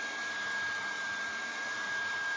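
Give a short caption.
Floor edger sanding timber boards with an 80-grit Red Heat ceramic-grain disc: a steady motor whine over the rasp of the abrasive on the wood.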